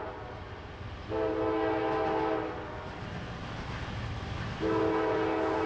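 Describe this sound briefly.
Air horn of a Norfolk Southern GE Dash 9-44CW freight locomotive, a chord of several notes.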